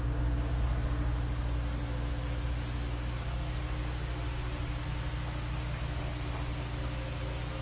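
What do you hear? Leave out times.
A steady mechanical hum with hiss, holding one pitch throughout.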